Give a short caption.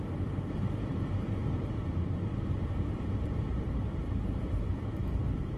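Steady engine and road noise inside a moving car's cabin, dominated by a low hum.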